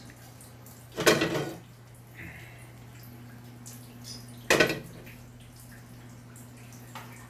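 Aluminium wok clanking against the stove twice, about a second in and again about four and a half seconds in, as it is lifted and tilted to spread the cooking oil and set back down. A steady low hum runs underneath.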